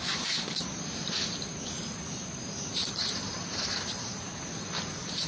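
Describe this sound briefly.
Outdoor ambience of insects: a steady high-pitched buzz, with a handful of short high chirps.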